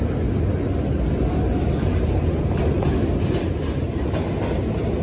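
New York City subway trains rolling through an elevated station: a steady heavy rumble, with the wheels clicking over rail joints from about one and a half seconds in.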